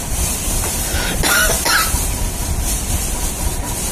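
A person coughing twice in quick succession, about one and a half seconds in, over a faint steady hiss.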